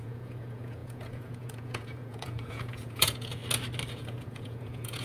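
Ribbon rustling and light clicks as it is threaded through a plastic bow loom, with two sharper clicks a little past the middle and a brief rustle near the end.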